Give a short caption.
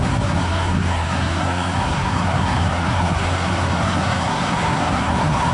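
Kubota L50 turbo-diesel tractor engine running under load while pushing and levelling sand with a front blade.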